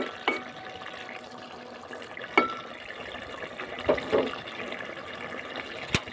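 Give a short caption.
Thick chicken curry gravy bubbling and popping as it simmers in a metal pot, with irregular pops. A wooden spatula stirs through it and scrapes the pot.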